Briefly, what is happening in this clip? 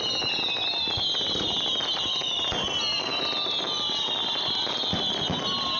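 Fireworks display: many whistling fireworks shrieking at once in overlapping falling whistles, over constant cracks and bangs of launches and bursting shells.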